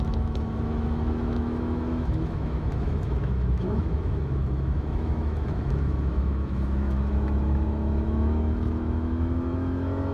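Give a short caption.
Alfa Romeo GTV6's Busso V6 engine heard from inside the cabin at track pace, pulling hard with its pitch climbing through the revs and dropping back at each gear change, over steady road and wind noise.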